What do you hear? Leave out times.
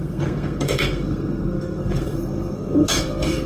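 Kitchen utensils knocking and clinking against a steel mixing bowl as spices are spooned in: three short, sharp knocks.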